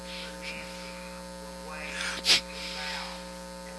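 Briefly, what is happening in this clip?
Steady electrical mains hum under faint, distant murmured voices.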